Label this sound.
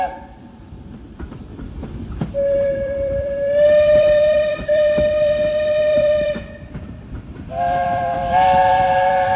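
steam whistle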